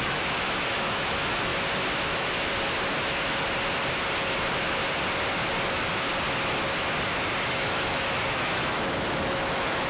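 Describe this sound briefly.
Twin Emax CF2812 brushless electric motors and propellers of an RC plane running steadily in flight, picked up by the onboard camera as a loud rushing noise with a steady whine.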